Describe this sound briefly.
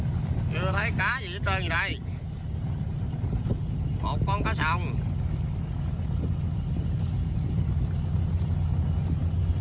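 Small fishing boat's engine running steadily, with water washing along the hull.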